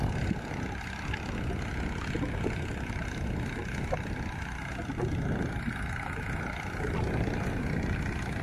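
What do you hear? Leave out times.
Diesel farm tractor engine running steadily while pulling a tine cultivator through tilled soil.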